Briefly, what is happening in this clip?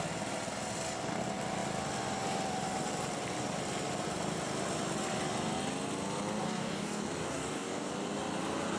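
A procession of classic two-stroke mopeds riding past, many small engines buzzing at once, one after another revving up with rising pitch as they accelerate away.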